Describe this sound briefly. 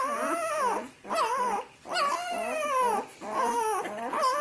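Litter of ten-day-old puppies whining and squealing almost without pause, short wavering cries rising and falling and overlapping one another.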